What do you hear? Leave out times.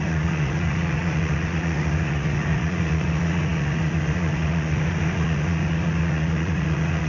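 Car ferry's engines running steadily under way: a constant deep hum with overtones under a steady rushing noise.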